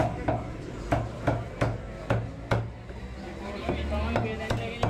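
A butcher's cleaver chopping a chicken on a chopping block: sharp, even chops, about two to three a second.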